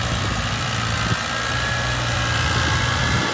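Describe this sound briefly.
Ford 3610 tractor's three-cylinder diesel engine running steadily under load while it pulls a tined implement through the soil. The engine note changes abruptly a few times.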